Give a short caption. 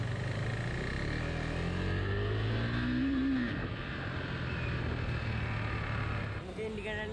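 KTM RC 390's single-cylinder engine running as the bike pulls away and gathers speed, growing steadily louder.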